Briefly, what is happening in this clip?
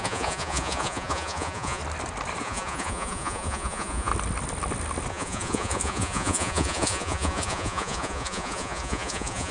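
Hoofbeats of gaited horses moving at a fast singlefoot (rack), a rapid, even four-beat clip-clop that swells as riders pass close. A thin, steady high whine runs under it for most of the time.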